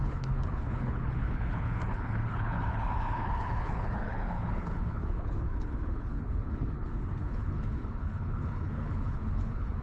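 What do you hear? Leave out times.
Steady ride noise from an early-1970s Peugeot UJ-10 ten-speed bicycle under way: a constant low rumble of wind and tyres picked up by a bike-mounted action camera, with a few faint light ticks.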